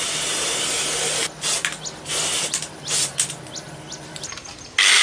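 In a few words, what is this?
hammer and angle grinder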